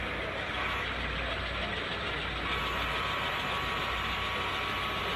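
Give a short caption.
Horn of a sound-equipped HO-scale model diesel locomotive blowing three long blasts, each longer than the last, over the steady din of a busy exhibition hall.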